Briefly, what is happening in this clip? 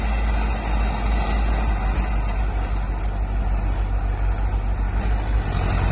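Vintage crawler tractors, Fiat 60C, running steadily under load while ploughing, with a low, fast engine throb.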